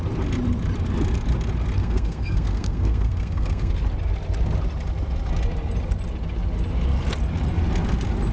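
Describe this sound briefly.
Jeep 4x4 driving over a rough dirt trail, heard from inside the cab: a steady engine drone with rattles and knocks from the body over the bumps.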